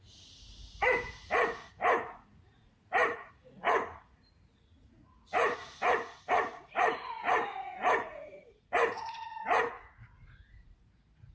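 A dog barking repeatedly, about a dozen sharp barks in short runs of two or three, a few trailing off with a falling pitch.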